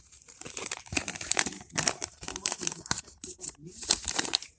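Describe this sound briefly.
Foil trading-card pack wrapper crinkling and tearing as a pack of football cards is ripped open by hand.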